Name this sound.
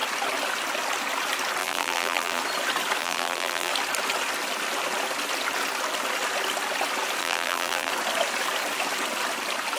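stream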